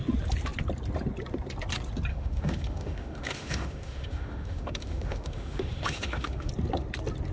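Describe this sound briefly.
Wind buffeting the microphone and choppy sea water slapping against a kayak hull, with scattered short clicks and knocks.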